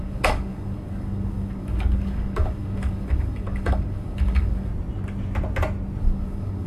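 Typing on a computer keyboard: scattered, irregular keystrokes with short pauses between them, over a faint steady low hum.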